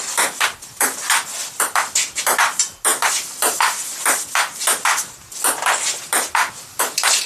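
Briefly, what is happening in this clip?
Table tennis rally: the celluloid ball clicking back and forth off paddles and table in quick, irregular succession, with a couple of brief breaks between points.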